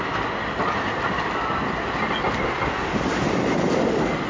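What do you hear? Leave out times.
10G 'Blokkendoos' articulated tram rolling past at low speed as it pulls away, its wheels clicking over rail joints and points.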